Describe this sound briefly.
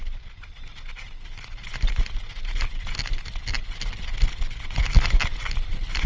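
Mountain bike ridden fast over a dirt trail, heard from a chest-mounted camera: a continuous clatter and rattle of the bike over the rough ground with a low rumble underneath.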